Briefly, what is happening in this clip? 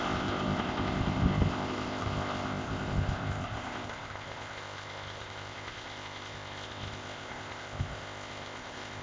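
Caterpillar D3K crawler bulldozer's diesel engine running as the dozer pushes dirt with its blade.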